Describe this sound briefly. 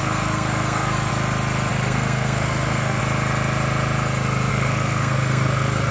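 Small engine of a Sungdo tracked aerial work platform (the engine newly replaced) running steadily while the boom is raised.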